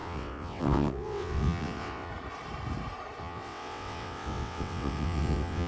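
Flammable spray inside a large truck tyre catching light from a torch with one loud burst about half a second in: fire-seating the tyre's beads onto a steel rim. Flames keep burning around the tyre against a steady background hum, and air hisses near the end.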